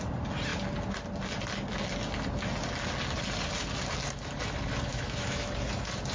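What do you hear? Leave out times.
Clear plastic zip-lock bag crinkling and rustling as a tack rag is handled and stuffed into it, in many quick crackles. A steady low hum runs underneath.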